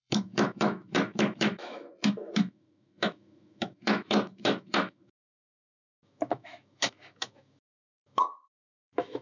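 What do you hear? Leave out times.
Small neodymium magnetic balls clicking and snapping together in quick runs of sharp clicks, with pauses between the runs.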